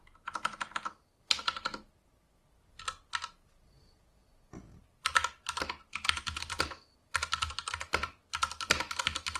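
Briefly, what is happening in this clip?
Typing on a Ducky One 2 SF mechanical keyboard with Cherry MX Brown tactile switches.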